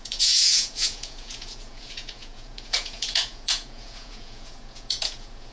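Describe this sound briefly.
Screw cap of a plastic soda bottle being twisted open.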